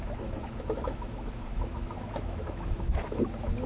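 Water lapping and patting against the hull of a fishing boat under a low rumble, with scattered small clicks and a single sharp knock about three seconds in.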